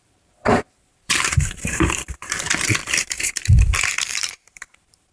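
Plastic snack wrapper and brown paper packing crinkling and rustling for about three seconds as the next item is pulled out of the box. There is a single sharp knock before it and a soft thump near the end.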